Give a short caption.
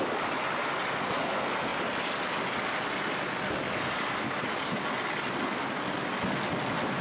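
Countless firecrackers going off at once in a dense, unbroken crackle.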